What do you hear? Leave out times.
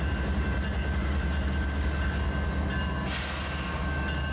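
Union Pacific diesel locomotives rumbling steadily past a grade crossing.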